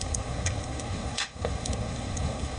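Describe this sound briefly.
Wood fire burning in a fireplace: a low steady rush of flame with scattered small crackles and three loud, sharp pops.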